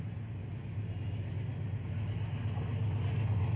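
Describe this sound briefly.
A train passing close by.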